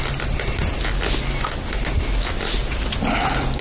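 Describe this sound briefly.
Deep-tissue work on a bare back: skin and clothing rubbing and rustling under the chiropractor's forearm and hands, with several sharp, separate clicks scattered through and a steady low room hum underneath.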